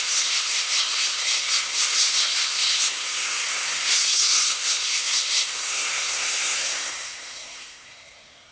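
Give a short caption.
Handheld angle grinder with an abrasive disc sanding the outside of a redwood vase.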